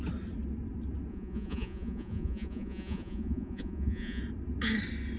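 Low, steady rumble of a car engine idling, heard from inside the car's cabin, with a couple of brief soft noises near the end.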